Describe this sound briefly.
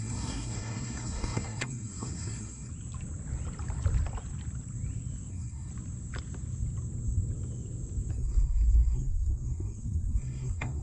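Fishing kayak on the water: a low rumble with a few sharp clicks and knocks scattered through, under a steady high-pitched insect drone.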